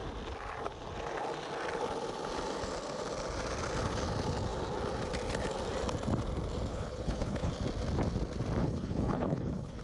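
Skateboard wheels rolling over rough asphalt: a steady gritty rumble with a faint hum, and a few sharp knocks in the second half.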